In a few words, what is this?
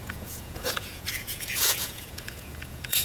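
lighter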